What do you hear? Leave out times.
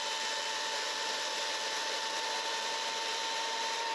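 Milwaukee M18 battery-powered top-handle chainsaw running unloaded at full speed.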